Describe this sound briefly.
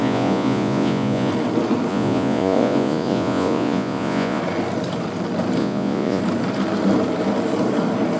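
Model train running along the track: the locomotive's electric motor humming and its wheels and wagons rolling over the rails.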